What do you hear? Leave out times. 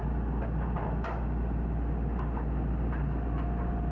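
Can-crushing press machine running with a steady motor hum and scattered clicks.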